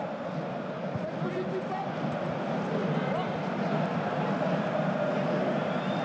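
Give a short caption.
Broadcast pitch sound from an empty football stadium: a steady background hum with faint, drawn-out calls from players on the pitch.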